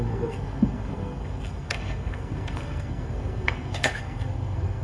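A few sharp clicks of a spoon against a plate, one about two seconds in and two close together near four seconds, over a steady low room hum.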